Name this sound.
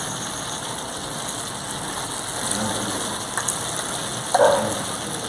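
frying food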